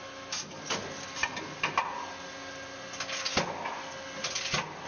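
Tomra T-53 reverse vending machine taking in a plastic bottle: the machine's motor and rollers run with a steady hum while the bottle knocks and clatters inside, with several sharp knocks.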